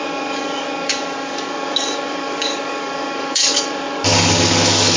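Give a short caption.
Hammer blows on a hot steel axe head on an anvil: a few heavy strikes.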